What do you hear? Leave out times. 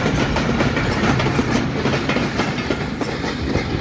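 Container freight train wagons rolling past close by, a steady loud noise of steel wheels running on the rails.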